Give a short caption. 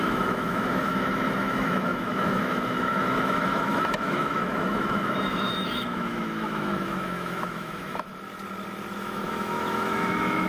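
Suzuki Satria FU's single-cylinder four-stroke engine running at road speed under wind rush.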